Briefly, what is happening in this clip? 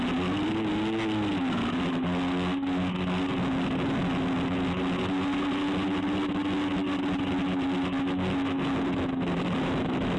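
Loud, steady hum of a multirotor drone's electric motors and propellers, heard from the camera mounted on the craft.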